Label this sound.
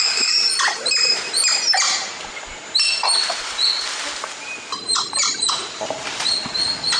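spider monkey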